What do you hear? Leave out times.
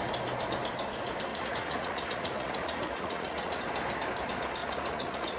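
Train standing in the station with its engine idling.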